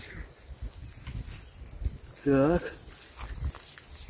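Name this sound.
voice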